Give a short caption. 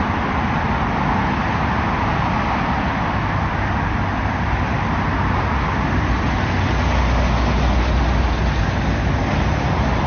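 Jet airliner engine noise: a four-engine Boeing 747 freighter swells to a peak as it comes in to land and fades as it touches down.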